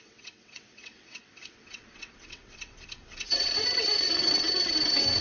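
Red twin-bell mechanical alarm clock ticking about three times a second, the ticks growing louder, then ringing loudly from a little before three and a half seconds in.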